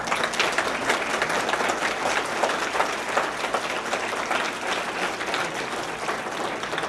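Audience applauding, many hands clapping together; it breaks out all at once and holds steady.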